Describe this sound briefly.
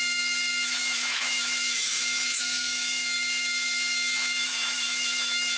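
Truck-mounted loader crane working on its hydraulics: a steady whine of several tones. Occasional scrapes, creaks and knocks come through.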